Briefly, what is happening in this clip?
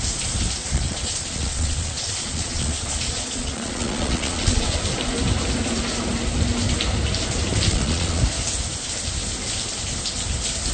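Heavy rain pouring steadily, a dense hiss of drops on pavement, walls and roofs, with an uneven low rumble underneath.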